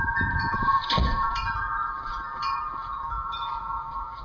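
Wind chime ringing: several clear metal tones struck at irregular moments and left to ring over one another. A single sharp knock about a second in is the loudest moment.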